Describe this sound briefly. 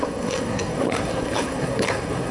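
Close-up mukbang eating sounds: crunchy green papaya salad being bitten and chewed, with a fork and spoon clicking and scraping against the food trays as she scoops.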